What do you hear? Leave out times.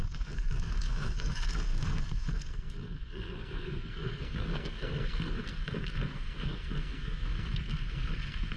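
Water splashing and lapping as a swimmer moves in the sea right beside a small wooden outrigger boat, with wind buffeting the microphone.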